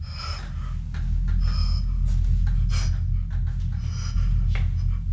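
A young man breathing heavily, with short panting breaths about once a second, over a loud steady low hum.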